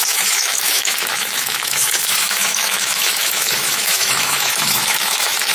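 Rice-dough bites deep-frying in hot refined oil in a kadhai: a steady sizzle with dense, fine crackling.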